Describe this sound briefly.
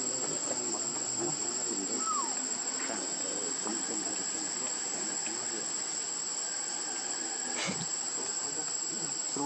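Steady high-pitched chorus of insects, a continuous ringing drone.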